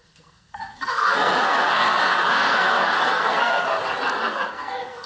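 Studio audience laughing, coming in suddenly about a second in and fading away near the end.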